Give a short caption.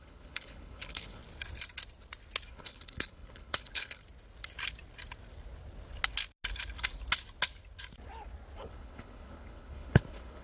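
Crinkling and rustling of nylon tent fabric being folded and packed, with light metal clinks mixed in.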